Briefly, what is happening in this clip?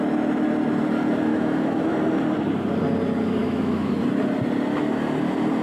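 ATV engine running steadily while the quad rides along a dirt trail, heard from on board.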